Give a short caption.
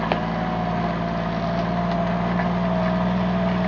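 Off-road Jeep engine running under load as the Jeep is hauled up a steep muddy slope on its winch cable.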